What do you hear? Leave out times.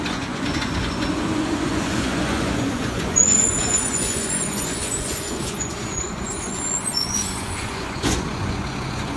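Mack MRU front-end loader garbage truck's diesel engine running as it pulls up, with a few short sharp air-brake releases.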